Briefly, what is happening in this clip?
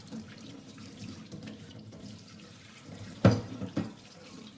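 Kitchen tap running steadily into a stainless steel sink while air fryer baskets are scrubbed with a sponge.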